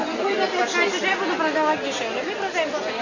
Ploshcha Pryvokzalʹna, Slavutych, Kyivska oblast, Ukrajina - Saturday morning walk around the local fresh produce market